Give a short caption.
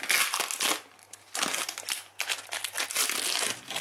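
The wrapper of a Panini Prizm basketball card pack crinkling as it is pulled open by hand. It comes in bursts.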